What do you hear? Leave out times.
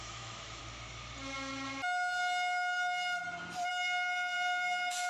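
A diesel train passing with a low engine drone.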